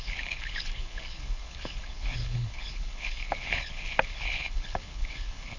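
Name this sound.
fishing reel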